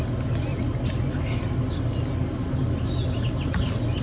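A steady low outdoor hum, then a single sharp knock near the end as the kicked basketball or its beer can lands on the pavement.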